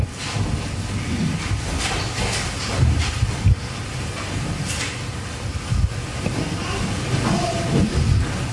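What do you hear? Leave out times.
Steady, hissing room noise with a fluctuating low rumble and a few scattered knocks and rustles while people move about a church sanctuary.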